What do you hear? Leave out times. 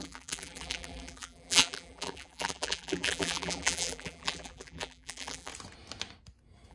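A foil Pokémon booster pack wrapper being torn open and crinkled by hand.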